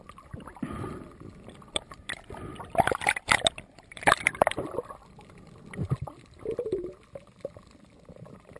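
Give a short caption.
Underwater water noise heard through a GoPro housing as a freediver swims along a reef.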